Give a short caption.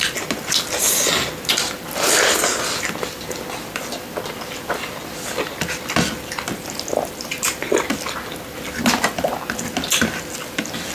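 Close-up eating sounds: chewing and mouth clicks, with fingers mixing rice on a steel plate, as scattered soft clicks and rustles.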